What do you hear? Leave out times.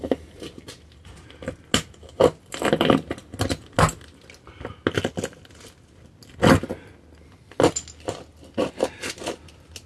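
Cowboy boot grinding a small diecast metal and plastic toy tractor against a concrete floor: irregular crunching, crackling and scraping of metal and plastic fragments, with short pauses between.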